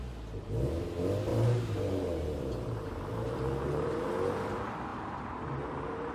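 Subaru WRX STI's turbocharged flat-four pulling away and accelerating: the engine note climbs in pitch, dips once as it shifts up, climbs again, then fades as the car drives off.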